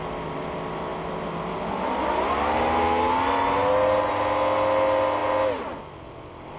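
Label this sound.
model engine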